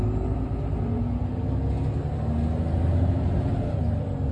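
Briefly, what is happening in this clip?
Irisbus Agora L articulated city bus's diesel engine pulling under acceleration.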